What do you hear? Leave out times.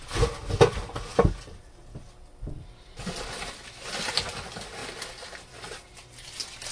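Plastic packing material crinkling and rustling as a parcel is unwrapped by hand, in irregular bursts with a few sharp clicks.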